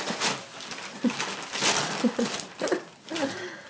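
Welsh corgi ripping and tugging at gift wrapping paper, an irregular run of rustles and tears, with a few brief voice-like sounds mixed in.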